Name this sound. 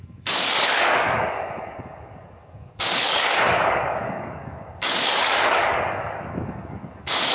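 rifle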